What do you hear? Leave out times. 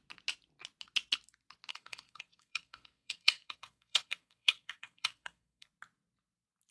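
A human voice imitating animals: harsh rising parrot squawks.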